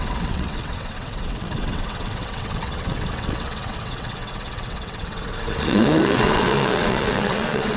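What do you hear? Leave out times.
Infiniti Q50 Red Sport 400's twin-turbo V6 with AMS lower downpipes, idling.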